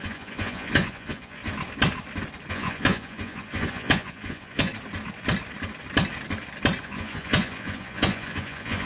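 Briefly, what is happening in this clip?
Antique stationary gas engines, a 3 hp Fairbanks-Morse Z and a 2 hp Novo, running together and firing in sharp exhaust pops.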